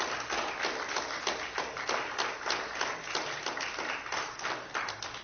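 Audience applauding: many hands clapping steadily, dying away at the very end.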